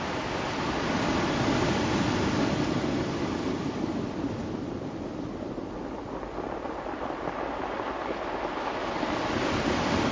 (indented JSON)
{
  "title": "北濱公園, Hualien City - sound of the waves",
  "date": "2016-12-14 16:16:00",
  "description": "sound of the waves\nZoom H2n MS+XY +Sptial Audio",
  "latitude": "23.98",
  "longitude": "121.62",
  "altitude": "9",
  "timezone": "GMT+1"
}